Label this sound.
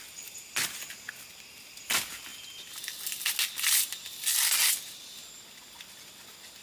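rustling undergrowth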